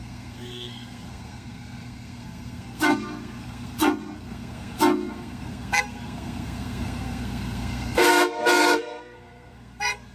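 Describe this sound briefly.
Pickup truck horn tooting in a string of short honks.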